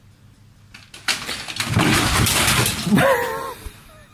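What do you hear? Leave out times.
Clatter as a cat falls from the top of a shelf stacked with records and CDs, knocking against them, with a short wavering cry just after.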